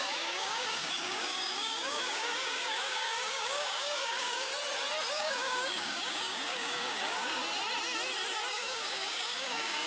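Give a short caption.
Several nitro RC buggy engines racing together, a high-pitched buzzing whose pitch keeps rising and falling as the throttles open and close, the overlapping whines never stopping.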